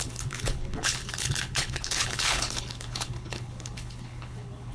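Foil wrapper of a hockey card pack being torn open and crinkled, a quick run of crackles and a ripping stretch, then quieter once the cards are out near the end.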